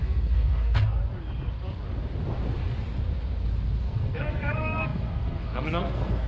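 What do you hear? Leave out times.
Wind buffeting the microphone over the running engines of a sportfishing boat: a steady low rumble that swells now and then, with short bits of faint voices.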